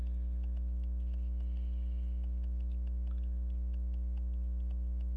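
Loud steady mains hum, with faint quick, even ticking from the freshly restarted Waltham pocket watch movement's escapement beneath it.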